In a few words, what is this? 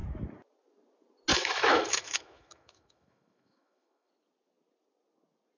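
shotgun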